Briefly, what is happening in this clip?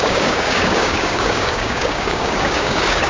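Small waves of a calm sea washing onto a sandy beach: a steady, soft hiss of surf with slight swells.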